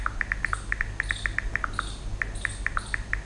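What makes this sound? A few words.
animal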